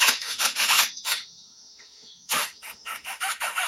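Cordless impact driver hammering in short bursts as it backs out the clamp bolts of an ATV's handlebar brake master cylinder, with a pause of about a second in the middle.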